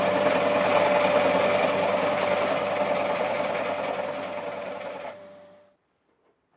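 Scheppach SD1600V scroll saw running, its blade reciprocating rapidly as it cuts a workpiece, with a steady hum and a higher whine over the cutting noise. The sound dies away about five and a half seconds in.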